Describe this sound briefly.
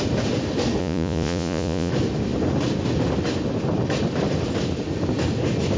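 Janshatabdi Express coach wheels running at speed over a riveted steel truss bridge, a steady rumble with a rapid, uneven clickety-clack of wheel clacks, heard from aboard the moving train.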